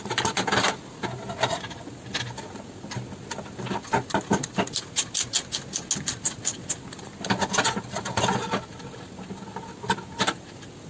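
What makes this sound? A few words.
plastic parts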